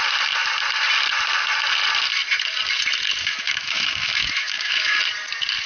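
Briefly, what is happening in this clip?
Small metal clicks and rattles of screwdriver and loose metal parts as a rotary-dial telephone is dismantled by hand.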